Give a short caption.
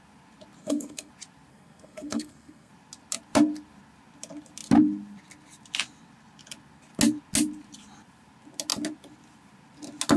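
Plastic building bricks clicking and snapping into place as pieces are pressed onto a brick-built model car.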